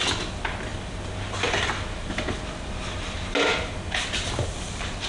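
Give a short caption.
Someone rummaging in a refrigerator.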